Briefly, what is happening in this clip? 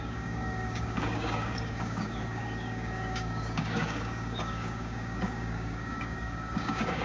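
Kubota U-30-5 mini excavator's diesel engine running steadily under load, with a steady high whine over it, while the bucket digs and dumps soil.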